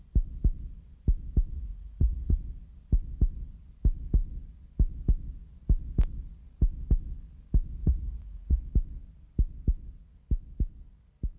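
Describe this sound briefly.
Heartbeat sound.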